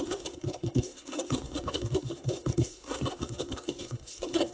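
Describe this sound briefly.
Pen scratching on paper as words are written by hand: a fast, uneven run of short strokes.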